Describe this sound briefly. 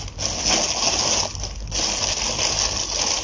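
Clear plastic protective bag crinkling and rustling almost without a break as it is worked off a sewing machine by hand.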